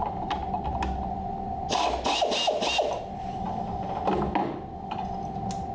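Benchtop CNC mill (G0704) running, with a steady whine from the spindle. Bursts of sharp rattling clicks come about two seconds in and again near the end.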